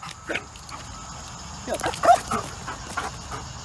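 Belgian Malinois giving a few short whines, most of them clustered about two seconds in.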